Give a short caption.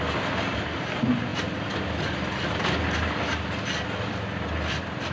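Steady machine noise with scattered knocks and clatter, and voices in the background.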